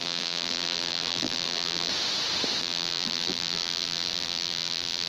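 Steady rushing of the river and waterfall below, easing slightly, with a few soft footsteps on the bridge deck about a second apart.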